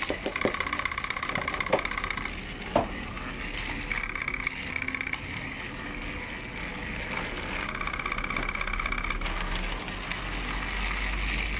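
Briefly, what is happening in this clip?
Battery-powered motor of a Fisher-Price Trackmaster Hurricane toy engine whirring as it pulls a wagon along plastic track, with occasional clicks from the wheels and track.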